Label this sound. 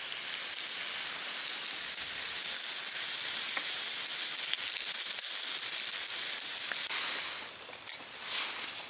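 off-road vehicle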